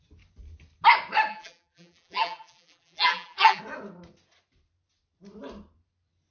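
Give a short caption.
A puppy barking.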